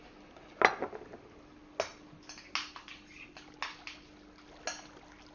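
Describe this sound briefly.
Kitchen prep sounds: utensils clinking and knocking against bowls and dishes in a string of separate sharp taps.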